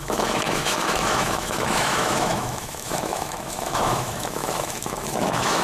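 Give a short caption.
Hands squeezing and stirring a pile of dry, crumbled soap pieces: the dry chunks crunch and rustle in several bursts, with sharp crackles.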